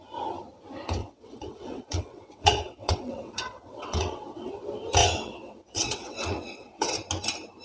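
Spoon clinking and scraping against a steel bowl and a plate in irregular knocks, as fried malpuas are pushed off the plate into sugar syrup.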